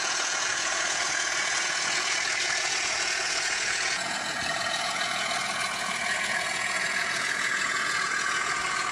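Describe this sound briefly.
Diesel engine sound from a DCC sound decoder in an N gauge Class 25 model locomotive, imitating the prototype's Sulzer engine, played through the model's small speaker with some mechanism rattle.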